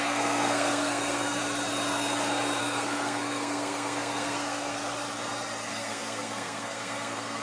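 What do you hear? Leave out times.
Hoover Concept upright vacuum cleaner running steadily over carpet, a constant motor hum with rushing air.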